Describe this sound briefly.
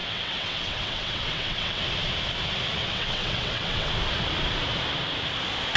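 Steady rushing noise of surf on a beach.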